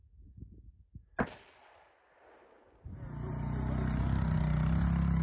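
A single rifle shot about one and a half seconds in, sharp and loud with a short fading tail. From about three seconds, an ATV engine running steadily.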